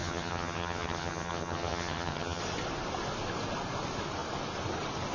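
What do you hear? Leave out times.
Steady rushing outdoor ambient noise by open water.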